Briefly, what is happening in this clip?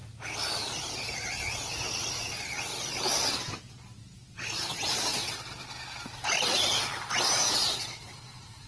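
Losi Baja Rey RC truck's electric motor whining up and down in bursts of throttle, with the hiss of its tyres through grass.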